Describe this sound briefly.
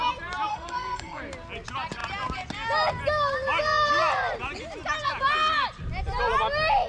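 Indistinct voices of young players and spectators calling and cheering across a baseball field.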